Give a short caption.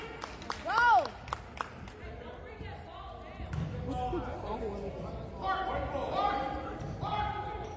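Youth basketball game on a hardwood gym floor: the ball bouncing, sneakers squeaking, and crowd chatter echoing in a large hall.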